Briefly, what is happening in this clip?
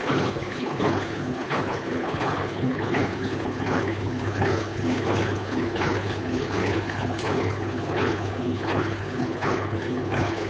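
Pedicure spa bowl's whirlpool jets running: water churning and splashing in the basin over a steady pump hum.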